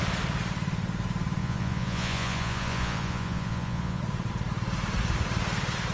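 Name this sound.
ocean waves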